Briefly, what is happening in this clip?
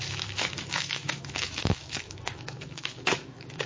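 Brown packing tape and plastic wrap being cut with a utility knife and peeled and torn off a parcel: continuous crinkling and tearing, with a few sharp ticks.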